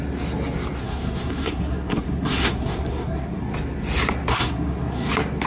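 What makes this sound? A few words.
playing cards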